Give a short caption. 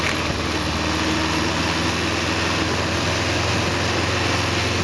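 Kawasaki EN 500 parallel-twin engine on the move, heard from the rider's seat with wind rush.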